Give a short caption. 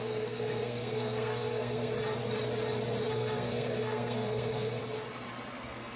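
Horizontal metal-cutting bandsaw running, its blade sawing through a round metal shaft to cut it to length with a steady hum.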